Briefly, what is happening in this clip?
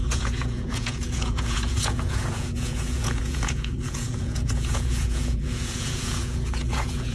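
Paper pages of a handmade junk journal rustling and crinkling as they are handled and shifted, with many small taps and scrapes.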